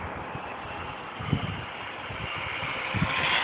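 Brushless electric motor of an OFNA GTP 1/8 on-road RC car whining at speed, the high whine climbing and getting louder toward the end as the car makes a pass, over a rushing wind rumble on the microphone with two low thumps.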